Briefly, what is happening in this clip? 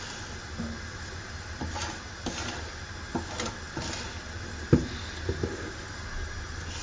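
Long wooden spoon stirring a thick sesame-and-hazelnut paste in a large aluminium pot, knocking and scraping against the pot's wall at irregular intervals over a steady hiss.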